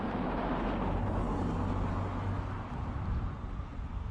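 A motor vehicle running, with a steady low engine hum and a swell of noise that peaks about a second in and then eases off.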